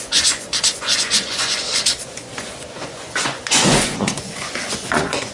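Felt-tip marker scratching across chart paper in many short, quick strokes as words are written. There is a louder thump about three and a half seconds in and another near the end.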